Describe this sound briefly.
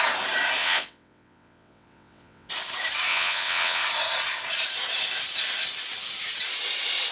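Compressed-air blow gun blasting swarf off a freshly milled cylinder head.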